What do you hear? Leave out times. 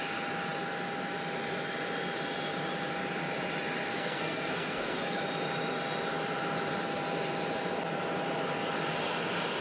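Embraer 120 Brasilia twin turboprop taxiing, its Pratt & Whitney Canada PW118-series engines running at low power: a steady, loud propeller drone with a steady mid tone and a high turbine whine that drifts slowly in pitch.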